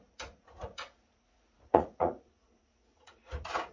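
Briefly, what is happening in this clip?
Hands handling parts and cables inside an open metal computer server case: irregular short clicks and knocks.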